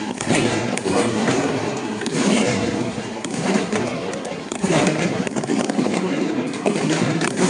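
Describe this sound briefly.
Aerial fireworks display going off in rapid succession.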